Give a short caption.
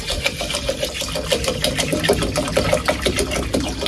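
Water glugging out of a plastic bottle into a metal pressure-cooker pot of uncooked rice: a fast, irregular run of gurgles over a steady ringing note from the filling pot.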